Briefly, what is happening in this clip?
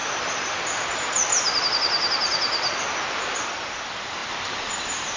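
A small songbird singing over a steady background hiss.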